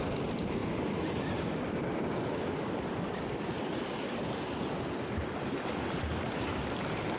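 Sea waves surging and breaking against rock ledges, a steady rushing surf, with wind buffeting the microphone.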